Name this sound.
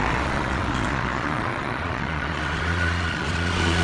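vehicle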